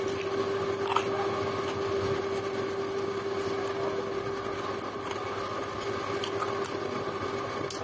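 A steady background hum with a constant tone, over faint eating sounds: chewing and a few small clicks as fingers pick rice and side dishes from a plate.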